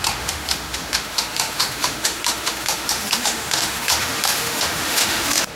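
Horse's hooves clip-clopping on a hard street surface, about three or four strikes a second, over a low rumble. It stops abruptly near the end.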